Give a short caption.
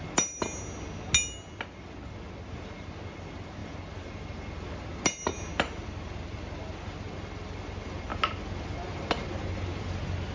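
Hammer blows on a machined metal harrow hub: about eight sharp, ringing metallic strikes at irregular intervals, some in quick pairs. A steady low hum runs underneath.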